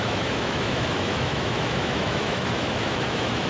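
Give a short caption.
Small waterfalls cascading over rock ledges into pools: a steady rush of falling water.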